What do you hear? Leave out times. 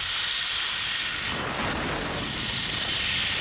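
Skis running down a freshly groomed piste with wind rushing over the camera.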